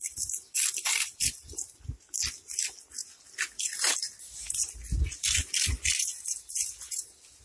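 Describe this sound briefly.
Cats crunching and chewing crispy puffed snack balls: a rapid, irregular crackle of bites.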